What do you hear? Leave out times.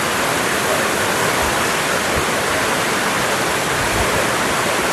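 Waterfall's water rushing in a steady, even hiss.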